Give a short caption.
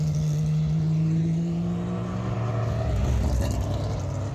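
Historic race car engines running at low speed.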